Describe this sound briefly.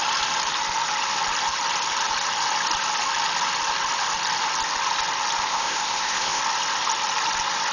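Kitchen faucet spray running steadily, splashing into a stainless steel sink and over a parrot standing in the stream.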